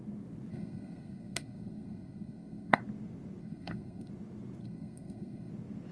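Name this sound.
clicks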